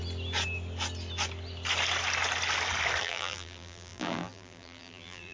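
A rush of water-like noise for about a second and a half, like water being poured, between a few light taps and one sharp knock, over a low steady hum. Birds chirp faintly.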